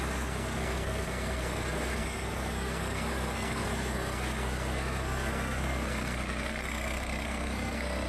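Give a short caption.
Small rice combine harvester running while harvesting: its single-cylinder air-cooled diesel engine (Changchai 192F) gives a steady hum, under a dense mechanical rush from the machine.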